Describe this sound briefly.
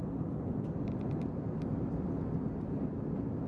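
Cabin noise of an Airbus A320-214 in flight, heard from a window seat: a steady, loud, low rumble of engine and airflow noise.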